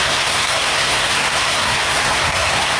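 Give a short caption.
00 gauge model train with a long rake of coaches rolling along the track: a steady hiss of many small wheels on the rails, with a few faint ticks.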